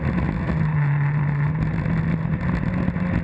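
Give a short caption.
Off-road buggy's engine running hard at speed on a gravel stage, heard from on board. Its note rises and falls with throttle and gear changes.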